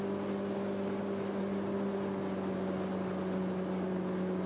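Motorboat engine running steadily under way, a constant low hum with wind and water noise over it.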